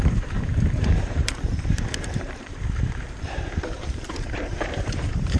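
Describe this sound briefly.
Mountain bike descending rough dirt singletrack: tyres rumbling over dirt and stones, with frequent clicks and rattles from the bike, and wind buffeting the camera microphone.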